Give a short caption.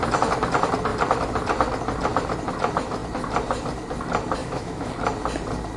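Model sternwheeler steam engine running on steam.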